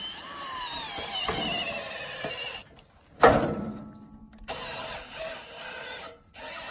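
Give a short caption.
Cordless drill driving a drill-powered log turner, its motor whining in several spurts with abrupt stops as it rotates a heavy log on a sawmill bed.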